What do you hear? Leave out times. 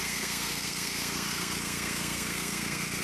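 Electric pressure washer running at full pressure: a steady motor hum under a loud, even hiss of water spray.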